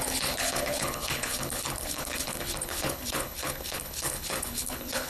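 A deck of tarot cards being shuffled by hand: a quick, irregular run of clicks and slaps as the cards strike one another.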